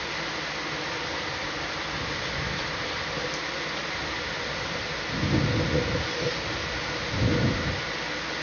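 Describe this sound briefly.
Steady background hiss with a faint electrical hum from the dive's control-room audio feed.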